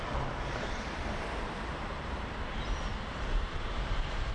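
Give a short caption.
GWR Hitachi Intercity Express Train passing on its underfloor diesel engines, with engine note and wheel noise on the rails.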